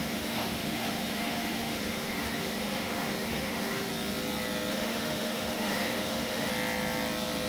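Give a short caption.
Corded electric dog grooming clipper with a #10 blade running with a steady hum, shaving the short hair under a dog's tail.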